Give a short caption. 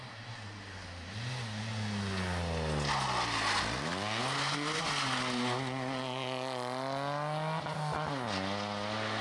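Rally cars at full throttle. A Peugeot 107 rally car's small engine revs up and drops back several times through gear changes as it passes.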